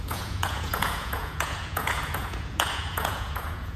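Celluloid-plastic table tennis ball clicking off rubber paddles and the table in a fast rally, a sharp click every quarter to half second.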